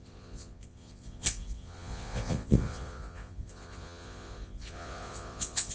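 Small plastic packaging handled by hand: crinkling with scattered sharp clicks and snaps, the loudest of them near the start and about five and a half seconds in.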